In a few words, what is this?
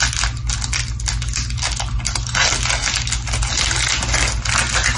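candy wrapper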